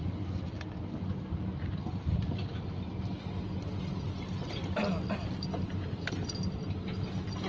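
Water poured from a large plastic bottle into a pot of rice, heard briefly about five seconds in, followed by rice being swished by hand, with small clicks and rustles. A steady low hum runs underneath.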